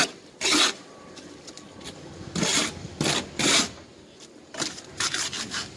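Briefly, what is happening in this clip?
A steel plastering trowel scraping and tapping on wet sand-and-cement mortar. It comes in short, irregular strokes with brief pauses between them.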